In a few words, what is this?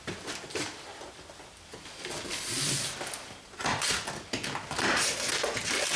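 box cutter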